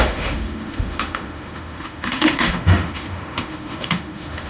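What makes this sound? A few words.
knocks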